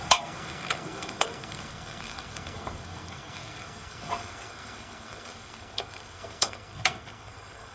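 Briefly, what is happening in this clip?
Ratchet wrench clicking in short runs with pauses between, loosening the engine's motor mounting bolts on a portable bandsaw sawmill.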